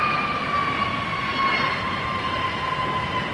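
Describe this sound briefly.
Jet engines of a B-52 Stratofortress passing low with its undercarriage down: a broad rumble under a high whine that slowly falls in pitch as the bomber goes by.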